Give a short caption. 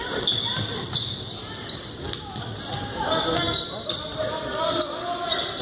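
A basketball being dribbled and bouncing on a hardwood gym floor during play, the impacts coming irregularly. Spectators' voices and shouts echo through the large gym.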